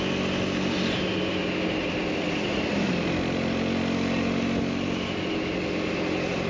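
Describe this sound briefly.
Motorcycle engine, a Husqvarna Svartpilen 401 single, pulling along a mountain road. Its note steps through several gear changes.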